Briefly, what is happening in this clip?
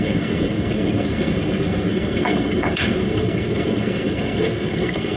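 Steel kitchen utensils, plates and a bowl clinking and knocking as they are handled on a stovetop counter, with a handful of sharp clinks and one short rattle. A steady low hum runs underneath.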